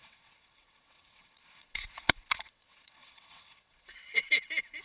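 A cluster of sharp knocks and clatter about two seconds in, then a short run of human voice sounds near the end.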